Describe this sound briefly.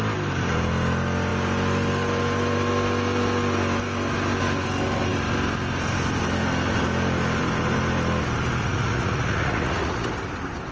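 Hyosung GT125R's 125 cc V-twin engine pulling under way.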